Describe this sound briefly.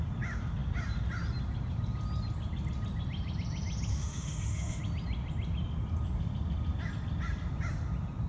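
Birds calling in the background in repeated series of short calls, over a steady low rumble.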